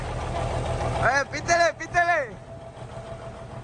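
Kenworth semi-truck's diesel engine idling as a low, steady rumble that drops away about a second in.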